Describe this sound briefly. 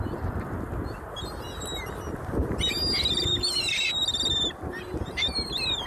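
A flock of gulls and Canada geese calling in repeated bursts of high, squealing cries, over a steady low rushing noise.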